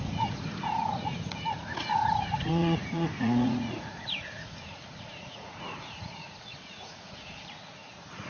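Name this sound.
meerkat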